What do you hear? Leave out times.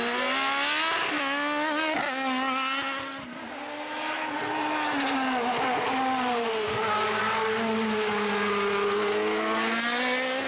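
Open-wheel single-seater race car engines revving hard through the gears over several passes, the pitch climbing and falling back at each gear change.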